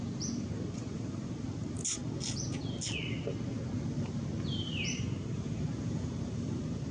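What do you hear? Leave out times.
Birds chirping: several short, high chirps, a few sliding quickly downward.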